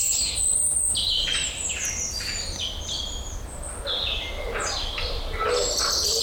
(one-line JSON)
{"title": "Court-St.-Étienne, Belgique - Rural landscape", "date": "2016-03-15 12:45:00", "description": "In a rural landscape, a person is working in a garden, quite far, and birds sing in the forest.", "latitude": "50.65", "longitude": "4.52", "altitude": "98", "timezone": "Europe/Brussels"}